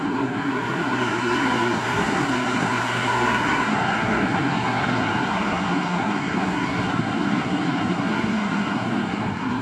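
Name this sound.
backhoe loader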